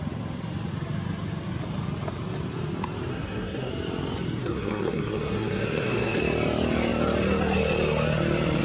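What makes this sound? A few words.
vehicle engine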